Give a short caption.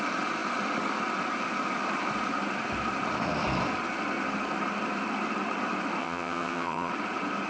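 Fidget spinners spinning on a wooden tabletop, their ball bearings giving a steady whir.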